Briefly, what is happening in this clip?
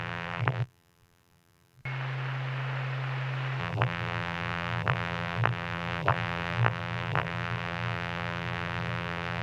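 Police radio scanner channel carrying a keyed, open microphone: steady static hiss over a low hum, with a few faint clicks.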